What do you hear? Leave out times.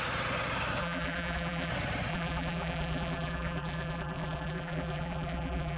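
Harley-Davidson Fat Boy 114's Milwaukee-Eight 114 V-twin idling steadily while stationary.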